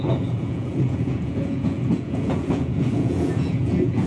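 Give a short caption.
Running noise of the Kahuripan economy-class passenger train heard from inside the carriage as it moves.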